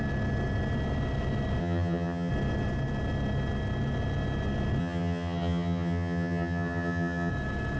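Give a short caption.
Helicopter in flight heard from inside the cabin: a loud, steady engine and rotor drone with several constant high whining tones over it.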